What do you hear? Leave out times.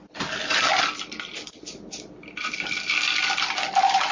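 A glass pour-over coffee server and its paper filter being handled.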